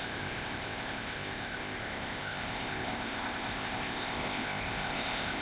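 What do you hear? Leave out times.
Single-car Class 153 diesel multiple unit's underfloor Cummins diesel engine running as the train approaches and passes with its wheels running on the rails.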